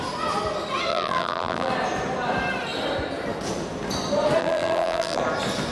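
Basketball bouncing on a wooden gym floor amid players' voices and calls, all echoing in a large sports hall.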